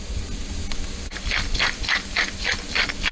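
Red pepper flakes shaken from a small spice container over a cast-iron skillet of browning plant-based ground meat: a run of about eight quick, scratchy shakes, roughly four or five a second, in the second half.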